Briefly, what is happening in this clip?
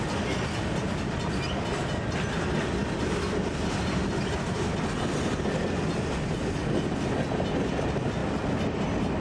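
Mixed freight cars (covered hoppers, autoracks, tank cars) rolling steadily past close by. A continuous rumble of steel wheels on rail, with clicking as the wheels cross the rail joints.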